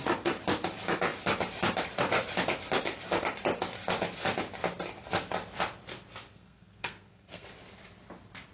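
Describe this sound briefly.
A tarot deck being shuffled by hand.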